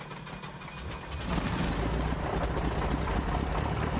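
Van's RV-6A's Lycoming piston engine being started: a short spell of quieter cranking, then the engine catches about one and a half seconds in and runs steadily and loudly.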